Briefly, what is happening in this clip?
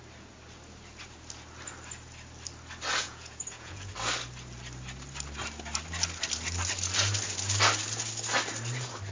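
Corgis panting as they play-chase, with many short sharp sounds scattered through.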